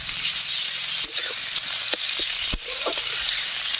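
Sliced onions and ginger-garlic paste sizzling steadily in hot mustard oil in a metal kadai, stirred with a flat metal spatula that scrapes the pan and knocks against it a few times, the loudest knock a little before the end.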